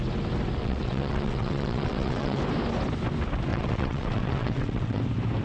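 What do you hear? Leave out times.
Sport bike engine running at riding speed, its pitch shifting as the revs change, under heavy wind noise on the microphone.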